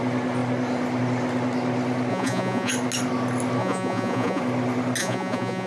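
Steady background hum with a few light clicks: a quick pair about three seconds in and one more near the end, typical of a utensil tapping a bowl while eating ramen.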